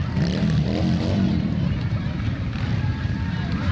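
Cruiser motorcycles riding slowly past, their engines running low and steady, with the chatter of a crowd of onlookers.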